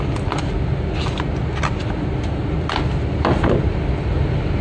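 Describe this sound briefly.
Handling sounds of a perfume bottle being lifted out of its cardboard box insert: a scattering of light taps and scrapes.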